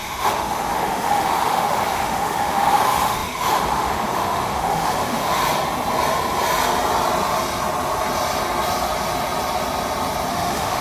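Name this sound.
blowtorch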